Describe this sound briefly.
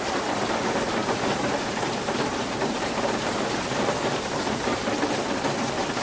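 Steady rain falling, the drops pattering on a car's hood and roof.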